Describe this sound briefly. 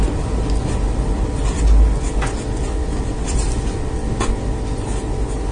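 Felt-tip marker drawing strokes on paper: short scratchy strokes come at irregular intervals, over a low steady rumble.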